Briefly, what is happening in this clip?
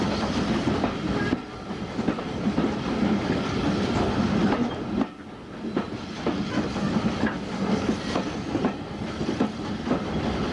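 Passenger coach running along the line, wheels clattering over the rail joints, heard from an open carriage window.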